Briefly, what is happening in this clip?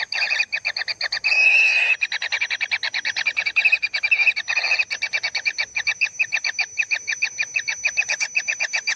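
Kingfisher nestlings in the nest keeping up a continuous, rapid, buzzing begging call.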